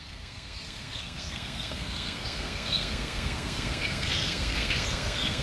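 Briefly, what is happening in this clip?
Outdoor zoo ambience.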